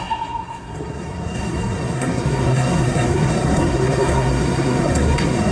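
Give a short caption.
Class 140 (E40) electric locomotive.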